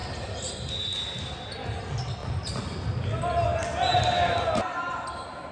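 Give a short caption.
Indoor volleyball rallies in an echoing gym: players shout and call to each other, the ball is struck with sharp smacks, and sneakers give short high squeaks on the hardwood court.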